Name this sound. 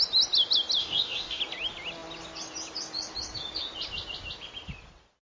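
bird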